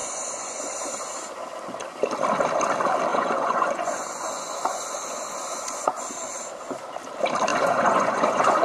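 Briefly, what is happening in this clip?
Scuba diver breathing through a regulator underwater, about five breaths.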